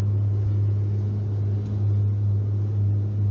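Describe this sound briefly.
Cabin drone of a Bombardier Dash 8 Q400 turboprop at takeoff power during the takeoff roll and climb-out.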